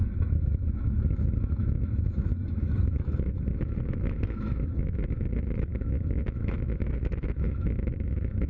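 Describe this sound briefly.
Mountain bike rolling over gravel and rough, cracked pavement, with wind buffeting the action-camera microphone: a loud, steady low rumble with many small clicks and rattles throughout.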